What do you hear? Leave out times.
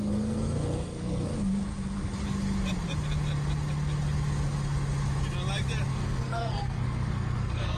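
Dodge Challenger SRT Hellcat Redeye's supercharged 6.2-litre V8 heard from inside the cabin while driving: the engine note dips.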